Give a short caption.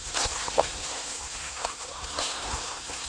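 A beagle panting as it pushes through tall grass, the blades rustling and crackling while it bites and tugs at them.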